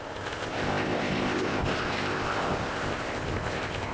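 Sea waves washing against shoreline rocks, a steady rushing that swells about a second in, with some wind on the microphone.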